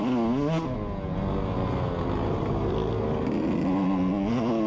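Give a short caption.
Suzuki RM 125 two-stroke motocross bike engine at full throttle, its pitch climbing again and again through the gears and falling back between the pulls, with wind noise over the microphone.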